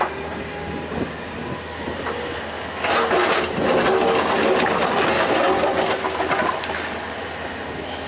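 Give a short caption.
Komatsu PC55MR mini excavator's diesel engine running steadily under load, with four bursts of clattering and scraping as the steel bucket digs into and shifts a pile of broken concrete and stone rubble.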